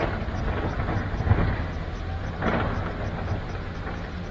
虷仔崙橋, Jinlun, Taimali Township - On the river bank
On the river bank, Stream sound, Bird call, Factory construction sound behind
Binaural recordings, Sony PCM D100+ Soundman OKM II
Taitung County, Taiwan, 1 April 2018, ~16:00